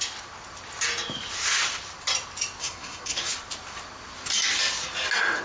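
Small metal hardware clinking and clattering as it is handled: scattered light knocks and rattles, busier near the end.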